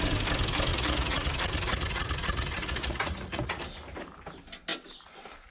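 Universal U445 DT tractor's diesel engine idling, then dying away as it is shut off about three and a half seconds in. A few sharp clicks and knocks follow near the end.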